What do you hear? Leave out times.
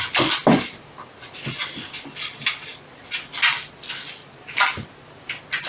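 A kitten scuffling and pouncing at play: a run of quick, scratchy scrapes and pats.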